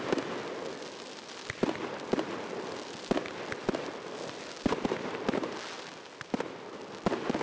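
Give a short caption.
Aerial fireworks display: shells bursting.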